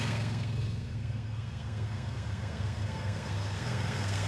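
Motor vehicle engine running close by: a loud, steady low hum that holds its pitch.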